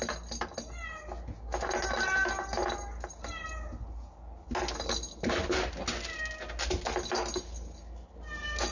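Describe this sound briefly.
A kitten meowing over and over in short, high calls that come in several bouts, mixed with sharp clicks and scratchy clattering as a plastic toy ball and litter pellets are pawed around.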